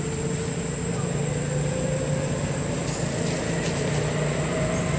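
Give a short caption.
A low, steady engine drone that grows gradually louder, like a motor vehicle running and drawing nearer.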